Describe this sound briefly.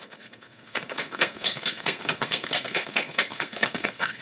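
A deck of chakra oracle cards being shuffled by hand: a rapid run of light card clicks that thins out briefly.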